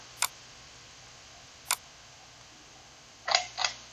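Computer mouse clicks: two sharp single clicks about a second and a half apart, then two duller clicks in quick succession near the end, over faint room hiss.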